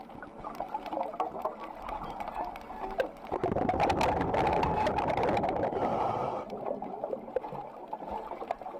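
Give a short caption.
Underwater water noise, gurgling, with many scattered clicks.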